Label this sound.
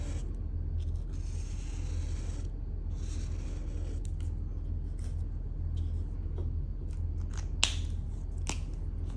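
marker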